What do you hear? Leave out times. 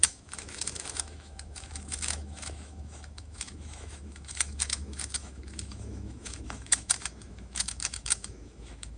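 A Rubik's Cube being turned quickly by hand: runs of rapid plastic clicks as the layers snap round, in bursts with short pauses between them.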